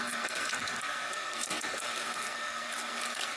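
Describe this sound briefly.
Cardstock and folded paper dividers being handled and pressed down with score tape: scattered light rustles, taps and sharp clicks, over a faint steady hum.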